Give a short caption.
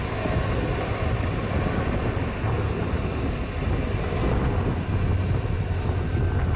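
Suzuki GSX-S750's inline-four engine pulling away.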